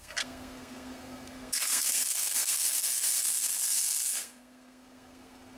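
Wire-feed welder arc crackling and hissing for about two and a half seconds, then cutting off suddenly, as a broken weld on a moped exhaust is re-welded at a higher heat setting for deeper penetration. A click comes before it, with a steady hum before and after the arc.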